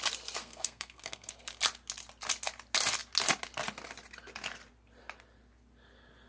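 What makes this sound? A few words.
foil wrapper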